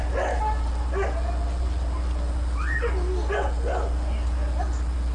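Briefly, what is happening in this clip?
A dog barking and yipping in short, separate calls.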